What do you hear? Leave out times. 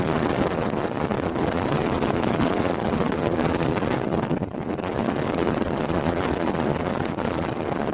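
LAV-25 armored vehicle running steadily, heavily mixed with wind buffeting on the microphone.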